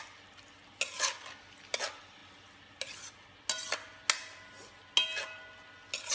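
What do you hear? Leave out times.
Minced pork sizzling in oil in a wok while a utensil stirs it, scraping and knocking against the pan at irregular intervals, a few of the strikes ringing briefly.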